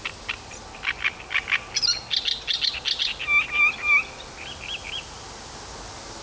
aleja Spacerowa, Siemianowice Śląskie - Great reed warbler
listening to a Great reed warbler at a patch of dense reed
(Sony PCM D50)